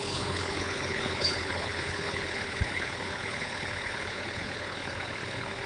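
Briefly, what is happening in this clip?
Kubota farm tractor's diesel engine idling steadily.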